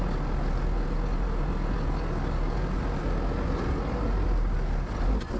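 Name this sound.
backhoe engine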